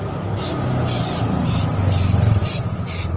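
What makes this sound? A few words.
spray can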